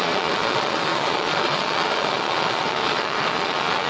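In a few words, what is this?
jet engine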